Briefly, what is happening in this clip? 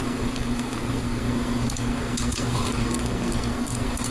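Irregular light metallic clicks and ticks as small bolts are started by hand into a Harley-Davidson Sportster rocker box, over a steady low hum.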